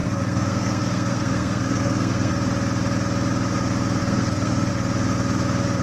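Boat engine running steadily at an even speed, with no change in pitch or loudness.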